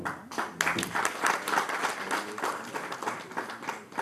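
Applause: many hands clapping in a quick, dense patter that starts just after the beginning.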